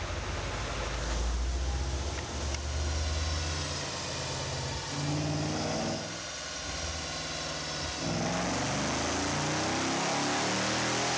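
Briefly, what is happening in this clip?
Mercedes-Benz E55 AMG's supercharged 5.4-litre V8 under full throttle on a chassis dyno, its exhaust note rising in pitch through each gear and dropping back at each upshift, several times over.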